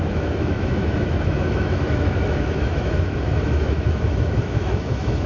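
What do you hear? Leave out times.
Covered hopper cars of a freight train rolling past close by: a loud, steady rumble of steel wheels on the rails, with a faint steady high tone over it.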